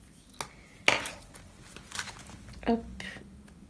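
Pages and plastic sheet protectors of a ring-binder budget planner being flipped over: a few short crinkling rustles, the loudest about a second in.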